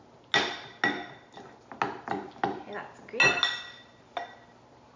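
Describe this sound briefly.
A metal spoon clinking and scraping against glass mixing bowls while a sticky peanut butter mixture is scraped from one bowl into another. The sound comes as a series of sharp, ringing clinks.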